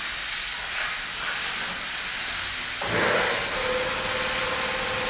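Steady hiss. About two and a half seconds in, a machine starts up and runs on with a low rumble and a steady humming tone.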